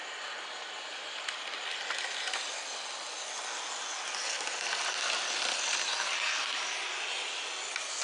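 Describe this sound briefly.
N-gauge model tram running along the track.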